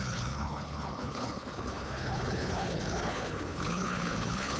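Kubota M8540 tractor's four-cylinder diesel engine running under load while its front blade pushes loose soil, the engine pitch wavering and rising slightly near the end. About two and a half seconds in, a louder rush of soil and stones crunching under the blade and tyres comes in over it.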